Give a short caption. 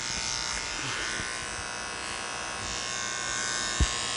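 Electric hair clippers buzzing steadily as they shave the hair off a tanned deer hide, trimming the coat down to cut a design into it. The buzz grows slightly louder.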